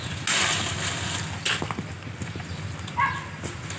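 A long pole striking and working at a fruit cluster in the tree canopy. There is a sharp crack with a brief rustle of leaves about half a second in, then a second sharp snap at about a second and a half. A short faint call comes near the end.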